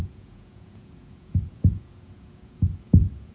Sound effects > Human sounds and actions
Recorded by knocking on the wall with knuckles.